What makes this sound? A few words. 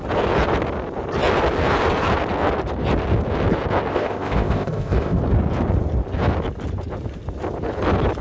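wind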